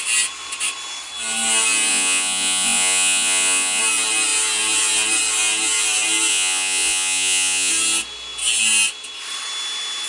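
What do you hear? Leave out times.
Angle grinder with a thin cut-off disc cutting through the steel of an old saw blade: a loud grinding hiss over the motor's steady whine.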